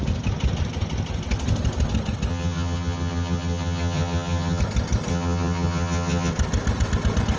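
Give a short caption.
Single-cylinder diesel engine of a công nông three-wheeled farm dump truck chugging as it drives, with a rapid, even beat.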